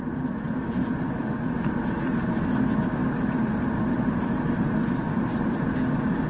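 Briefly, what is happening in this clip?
A steady mechanical drone, like a motor or engine running, slowly getting louder.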